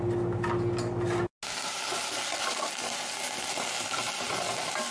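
A steady hum for about the first second and a half, then cuts off. After that, diced onion, celery, jalapeño and garlic sizzle in a stainless steel pot over medium heat while a spoon stirs them, with light scrapes and taps against the pot.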